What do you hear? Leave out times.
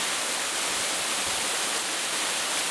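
Small waterfall pouring over a rock ledge and splashing onto the rocks below: a steady, unbroken rushing hiss.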